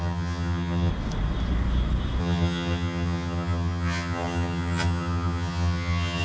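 Steady street traffic rumble, with a single sharp click about four and a half seconds in.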